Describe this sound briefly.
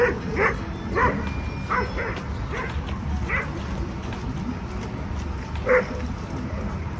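Dogs barking in play.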